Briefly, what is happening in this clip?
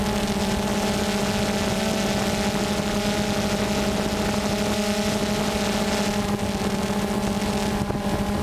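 Small multirotor drone's electric motors and propellers humming at a steady pitch, with wind noise over the microphone.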